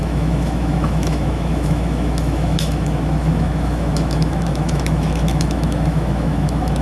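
Steady low background hum of a small room, with a few faint, light clicks and taps scattered through it.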